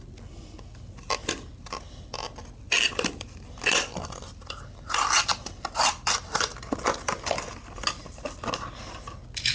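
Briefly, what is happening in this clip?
Hands handling small die-cast toy cars and a cardboard toy box.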